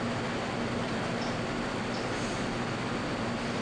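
Electric room fans running: a steady hiss with a low hum underneath.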